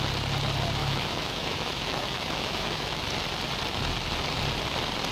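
Heavy rain falling steadily: a dense, even hiss of rain on the ground and vegetation. A low hum sits underneath in the first second and returns briefly about four seconds in.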